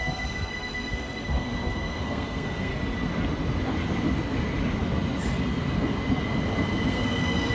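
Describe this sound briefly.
Thameslink Class 700 electric multiple unit 700149 running through the station, a continuous rumble with steady high-pitched tones.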